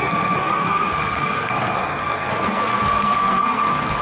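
H0-scale model train running on the layout: a steady high whine held at one pitch, with light scattered clicks of wheels over rail joints.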